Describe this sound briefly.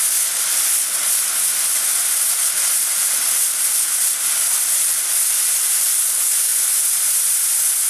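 Steam venting from a pipe on top of a Farquhar overtype engine's boiler, a loud, steady hiss.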